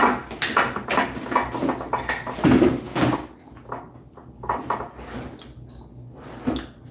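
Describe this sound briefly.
Glass storage jars being handled on a glass tabletop.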